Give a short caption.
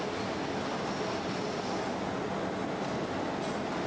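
CNC shaping lathe running as it turns a porcelain insulator blank: a steady mechanical hum.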